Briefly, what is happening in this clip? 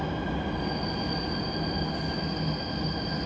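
A Jakarta MRT metro train pulling into an underground station and braking to a stop, with several high squealing, whining tones that shift in pitch as it slows.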